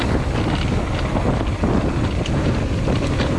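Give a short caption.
Wind buffeting the microphone while riding an e-bike, a steady low rumble with a few sharp clicks.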